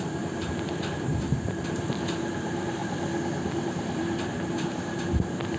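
Steady background room noise with a faint, even hum, broken by a single soft thump about five seconds in.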